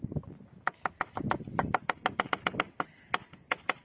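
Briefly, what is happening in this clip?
Knife chopping food on a cutting board. A few irregular cuts and handling sounds come first.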